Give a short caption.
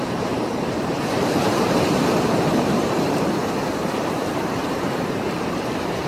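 Rough sea surf breaking on a rocky shore.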